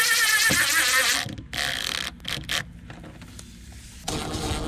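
Cordless DeWalt drill driving a screw into a hatch frame, its motor whining for about two seconds and then stopping; it starts whining again near the end on the next screw.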